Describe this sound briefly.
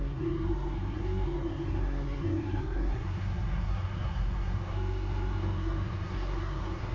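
Ferry's engine running steadily.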